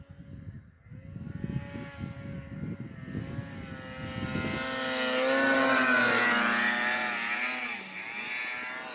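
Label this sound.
snowmobile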